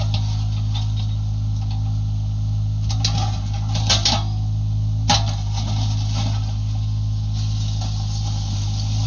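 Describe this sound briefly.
1.7-ton Yanmar mini excavator's diesel engine running steadily.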